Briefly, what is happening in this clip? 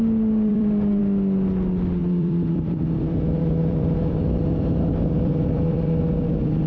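Motorcycle engine running hard on a race track.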